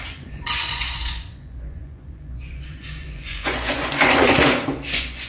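Teflon tape and a small chrome pipe fitting being handled, with scratchy rustling and crackling. Near the end a sharp, ringing metal clink as a steel spanner is set down on the tiled floor.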